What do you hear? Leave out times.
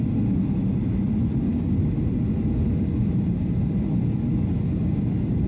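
Steady cabin noise inside a Boeing 737-500 on approach with flaps extended: the hum of its CFM56 turbofan engines mixed with rushing airflow, with a low tone that wavers gently in pitch.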